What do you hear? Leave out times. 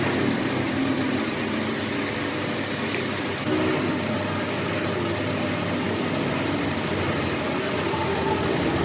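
Industrial machinery running steadily, a dense mechanical din with no distinct blows.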